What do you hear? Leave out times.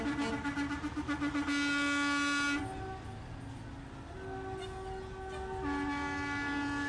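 Semi-truck air horns blowing in a series of blasts, each a chord of several notes like a train horn.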